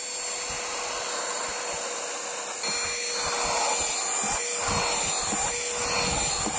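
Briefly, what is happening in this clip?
XREXS cordless handheld vacuum running on car floor carpet.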